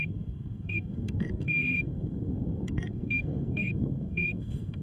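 RC radio transmitter beeping at each press and scroll of its menu roller as a mix is programmed: about seven short, same-pitched beeps at uneven intervals, one held longer about two seconds in, with a few faint clicks over a steady low outdoor rumble.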